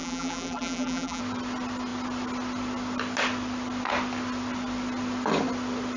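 Three sharp light knocks about halfway through, a second or so apart, as a metal pen and a suede leather wallet are put down and handled on a cutting mat, over a faint steady hum.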